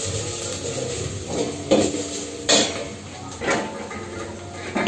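Steel cooking pots and a steel lid on a gas stove knocking and clinking, four separate clanks, the loudest about halfway through.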